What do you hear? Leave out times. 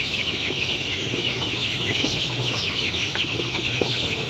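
A large flock of young chickens peeping and cheeping continuously, many overlapping high-pitched calls at once.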